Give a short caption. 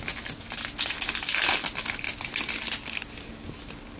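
Foil wrapper of a Yu-Gi-Oh booster pack crinkling and crackling in the hands as the pack is opened and its cards are pulled out.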